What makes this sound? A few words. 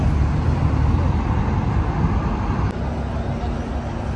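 car engine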